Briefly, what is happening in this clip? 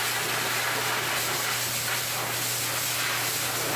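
Hose-type dog grooming blower dryer running steadily, blowing air through its nozzle into a dog's coat: a loud, even rush of air over a steady motor hum.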